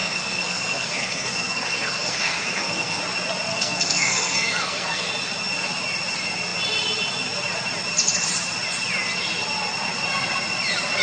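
Forest ambience: a steady, high-pitched insect drone, with two short rapid chirping trills and a few faint short calls.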